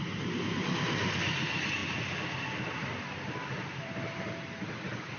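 Argo Parahyangan express train running straight through the station at speed without stopping: continuous rumble and clatter of its coaches' wheels on the rails, loudest about a second in.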